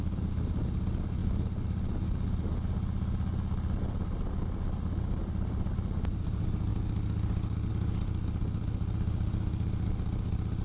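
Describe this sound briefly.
Harley-Davidson V-twin motorcycle engine running steadily at cruising speed.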